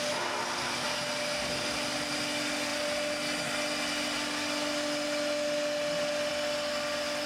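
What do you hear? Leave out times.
Three-spindle CNC router carving a wooden door panel, running with its dust extraction: a steady rushing machine noise with a few held whining tones.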